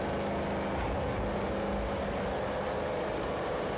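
Loud, steady din of a ship's engine room: running engines and machinery making an even roar with a constant low hum.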